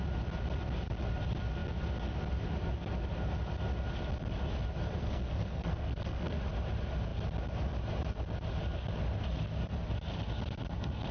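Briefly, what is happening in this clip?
DXC-class diesel-electric locomotive under way, heard from the cab: a steady, loud low rumble of the diesel engine and the wheels running on the rails.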